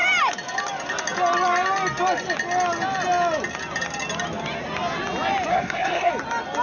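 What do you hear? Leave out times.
Spectators at a track race shouting and cheering runners on, many voices calling out at once and overlapping.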